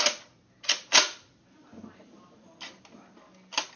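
Drum-fed Nerf dart blaster being worked and fired: a string of about five sharp plastic clacks at uneven spacing, the loudest around a second in.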